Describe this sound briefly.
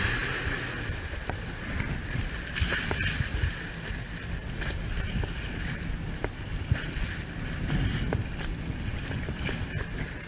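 Jet ski running over choppy water: a steady rush of wind and spray over a low engine rumble, with scattered small knocks of the hull on the chop.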